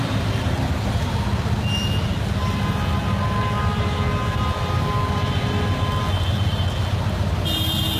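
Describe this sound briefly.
Steady traffic rumble on a flooded street.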